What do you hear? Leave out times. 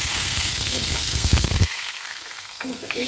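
Water on a wet banana leaf sizzling and hissing into steam on a hot iron pan.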